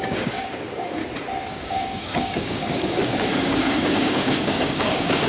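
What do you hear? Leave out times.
A level-crossing warning bell rings in a steady repeating ding. A long freight train of tank wagons passes close, its wheels clattering in a fast clickety-clack over the rail joints.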